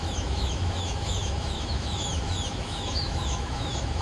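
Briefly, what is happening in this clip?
Scaly-breasted munias calling.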